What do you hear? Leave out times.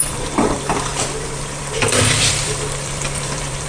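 A metal spatula stirring and scraping mutton masala in an aluminium pot, with a few sharp scrapes and clinks against the pot.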